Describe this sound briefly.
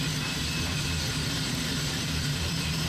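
Mini Kossel Pro delta 3D printer printing: its stepper motors and belt-driven carriages whir in shifting tones as the effector moves over the print, over a steady hiss.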